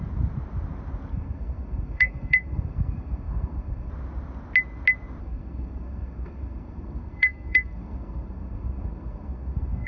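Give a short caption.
Pairs of short, high clinking ticks, two ticks close together.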